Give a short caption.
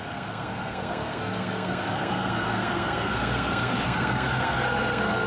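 Yarra Trams A-class tram running in along the tracks and pulling up at a platform stop, its motors giving a steady hum that grows louder as it nears.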